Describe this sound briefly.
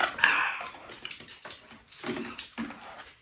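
Noodles in broth being slurped from bowls: wet sucking slurps.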